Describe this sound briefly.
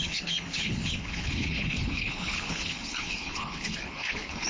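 Outdoor ambience by the water: scattered clicks and rustles over a low steady background.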